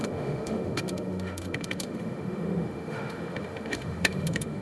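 Socket ratchet clicking in short irregular runs, with small metal clinks, as the bolts holding the two halves of a snowblower auger gearbox are worked loose; one sharper click stands out about four seconds in.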